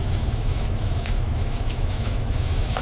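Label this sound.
sock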